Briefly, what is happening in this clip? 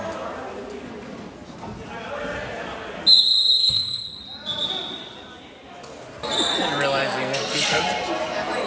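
A basketball bouncing on a hardwood gym floor, with voices and short high squeaks echoing in a large gymnasium.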